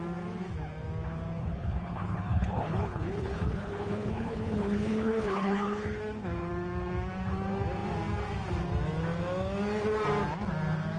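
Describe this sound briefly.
Several 125 cc two-stroke underbone racing motorcycles at high revs, their engine notes climbing and falling again and again as they accelerate, shift and brake through the corners. The notes overlap as one bike follows another.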